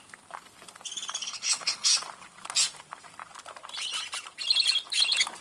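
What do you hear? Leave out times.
A flock of budgerigars chattering with short high chirps while pecking seed from a plastic dish, with many small sharp pecking clicks.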